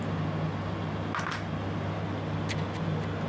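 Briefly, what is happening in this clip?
A steady low hum throughout.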